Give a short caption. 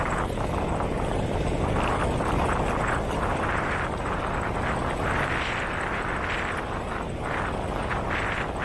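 Wind and rolling-tyre noise picked up by a bicycle-mounted GoPro's microphone while riding: a steady low rush whose upper hiss swells and fades unevenly.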